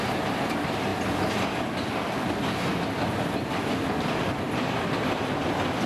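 1964 Asea-Graham escalator with its original steps running steadily under load: a constant mechanical rumble with a light clatter and a few faint clicks from the moving steps.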